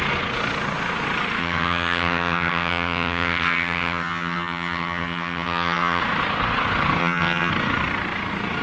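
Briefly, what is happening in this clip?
Eurocopter EC155 helicopter running on the ground with its rotors turning: a steady turbine whine over rotor noise and a low rumble. The sound swells and fades in slow waves.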